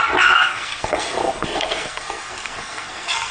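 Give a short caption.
Chihuahua puppy yapping: about seven sharp, high-pitched barks in short bouts, including a quick pair and a quick triple.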